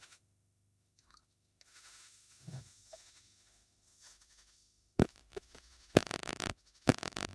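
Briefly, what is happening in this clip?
A cloth scrubbing toothpaste over a hot electric iron's soleplate.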